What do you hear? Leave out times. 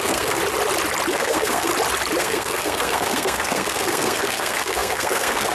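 Shallow running water trickling and splashing steadily, stirred by a hand net being worked through it.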